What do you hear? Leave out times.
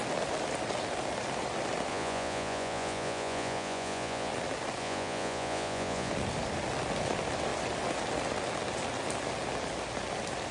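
A steady downpour of rain falling on trees and foliage: an even, unbroken hiss with a few single drops ticking now and then.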